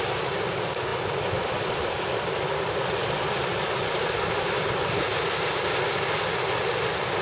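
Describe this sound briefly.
Toyota Hilux pickup's engine running steadily as the truck drives through a muddy puddle.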